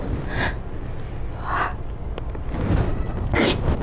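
A woman crying without words: faint sniffles and breaths, then one loud, sharp sniff about three and a half seconds in.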